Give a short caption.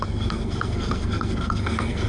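A flat plastic stirring stick scraping round inside a paper cup, mixing instant cream-soup powder into hot water.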